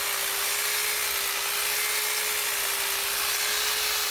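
Electric hedge trimmer running steadily as its blades cut across the top of a clipped hedge: an even, high motor hum over a buzzing hiss.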